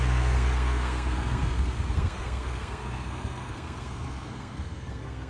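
A motor vehicle's engine idling: a low steady rumble that fades away about two and a half seconds in, leaving a faint hiss of street noise.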